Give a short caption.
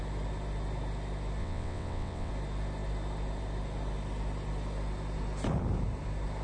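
Hot air rework station blowing steadily onto a phone mainboard's CPU to melt the solder under it.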